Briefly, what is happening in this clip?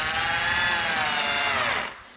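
Electric drill driving a paddle mixer through thinset mortar in a plastic bucket, its motor whine rising and falling in pitch as it mixes.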